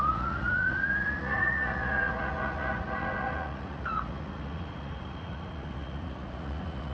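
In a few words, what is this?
siren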